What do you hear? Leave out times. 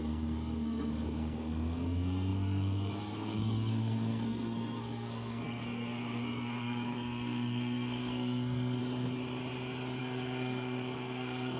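1958 Johnson CD-15 5.5 hp two-stroke twin outboard motor throttling up.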